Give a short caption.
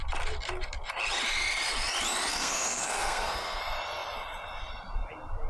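Micro RC monster truck's Furitek Mini Godzilla brushless motor whining as the truck accelerates flat out.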